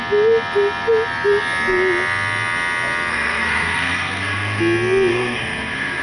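Cordless electric pet clipper, the oneisall low-noise USB-rechargeable model, running with a steady buzz while it trims the fur on a dog's face.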